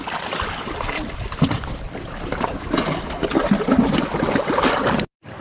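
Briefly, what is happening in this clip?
Water washing and splashing against a rocky shore, with scattered sharp clicks and knocks and faint voices in the background.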